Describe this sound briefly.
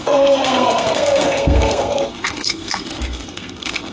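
A child's mouth sounds while eating noodles.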